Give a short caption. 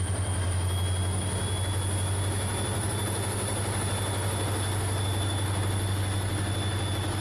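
CN SD40-2 diesel-electric locomotive's turbocharged EMD 645 engine working hard as it throttles up, a steady deep engine drone with a high turbocharger whine that climbs slowly in pitch as the locomotive passes close by.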